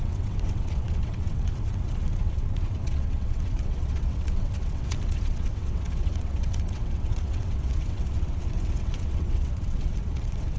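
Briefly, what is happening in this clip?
Steady low drone of a truck's engine and tyres heard from inside the cab while cruising on a wet highway.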